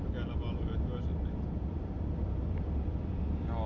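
Steady low drone of engine and road noise inside the cabin of a van being driven.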